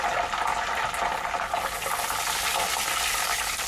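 Hot oil in a stainless steel pot bubbling and sizzling as food deep-fries. There is a steady whine under it at first, and about two seconds in the sizzle turns busier and harsher as more food goes into the oil and foams up.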